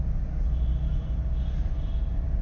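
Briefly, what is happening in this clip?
Steady low engine and road rumble inside a moving car's cabin, broken by five short vehicle-horn toots.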